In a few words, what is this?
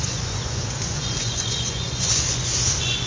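rustling foliage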